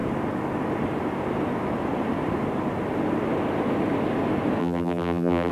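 Distant rumble of an approaching freight train's diesel locomotives (a GE C44-9W leading a C40-8M, an ES44AC and a GP9RM): a steady low rumble growing slightly louder.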